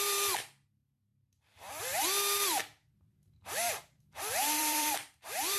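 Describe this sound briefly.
Bosch PSR 1800 LI-2 18V cordless drill driver spun free in six short runs on its variable-speed trigger: each time the motor and gearbox whine rises in pitch as the trigger is squeezed, holds, and falls away on release. One run holds at a lower speed and one is only a brief blip, showing the speed following how far the trigger is pressed.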